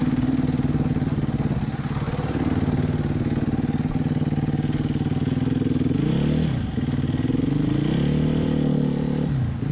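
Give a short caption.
Motorcycle engine running while being ridden slowly, its pitch rising and falling again and again as the throttle is opened and closed, with short dips between pulls.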